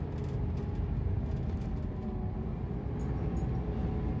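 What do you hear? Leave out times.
Scania articulated bus heard from inside the cabin while under way: a steady low engine and road drone with a steady whine over it.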